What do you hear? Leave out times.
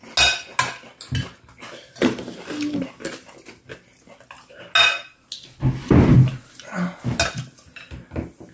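Metal spoon and fork clinking and scraping on a ceramic plate of stir-fried noodles while eating, in many short, irregular clicks.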